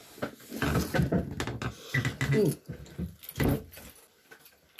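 Muffled swishing and mouth noises from a mouthful of foaming baking-soda toothpaste and water, with a short falling hum through closed lips about halfway through and a sharp knock soon after.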